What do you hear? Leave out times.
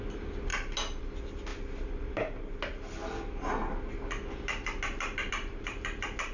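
Metal fork clinking against a ceramic bowl while mixing beaten egg with seasoning.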